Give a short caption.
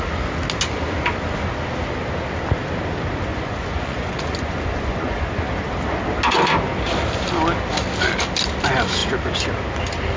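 Scattered small clicks and rustles of a power cable and an orange-handled wire stripper being handled, over a steady low background rumble.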